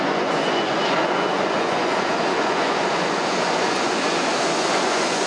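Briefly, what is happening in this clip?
R62A subway train pulling into an underground station and slowing to a stop, a steady rumble and rattle of wheels on rails.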